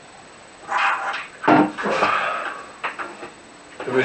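Handling and knocking on a wooden flat-pack desk during assembly: rubbing and shuffling of the parts, one sharp knock a little under two seconds in, and a few light clicks after it.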